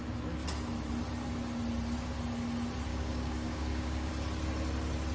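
Car engine idling steadily close by, with one sharp click under a second in.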